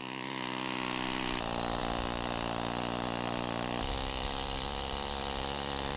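Pneumatic needle scaler (needle gun) chipping rust scale off the steel pilot-house lip of a steel yacht: a steady, loud buzzing clatter that shifts pitch slightly twice and cuts off abruptly near the end.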